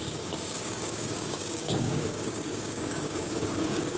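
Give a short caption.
Chopped onion, capsicum, green chillies and garlic sizzling in hot oil in a steel wok, stirred with a metal ladle that clinks and scrapes against the pan.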